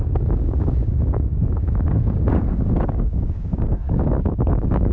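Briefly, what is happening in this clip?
Strong wind buffeting the camera microphone with a steady low rumble, over waves washing against a rocky shore.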